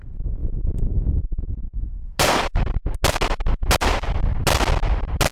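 Llama Max-1 .38 Super pistol firing a string of about six shots roughly a second apart, starting about two and a half seconds in, with Winchester Silver Tip hollow-point ammunition. The string ends in the same failure to feed that this pistol has been having with hollow points, the bullet wedging against the barrel feed ramp.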